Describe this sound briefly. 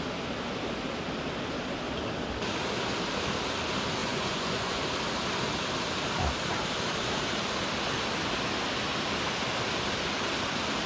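Waterfall rushing steadily over rock in a mountain gorge.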